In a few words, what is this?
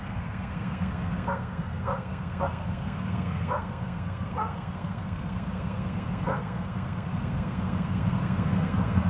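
diesel locomotive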